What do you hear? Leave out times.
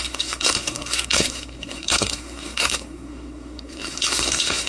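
Sauced grilled chicken wings being tossed in a mixing bowl: quick runs of clattering knocks and wet slaps against the bowl.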